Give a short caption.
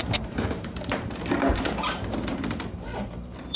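Portable air conditioner being handled, with knocks and clicks from its casing and drain hose.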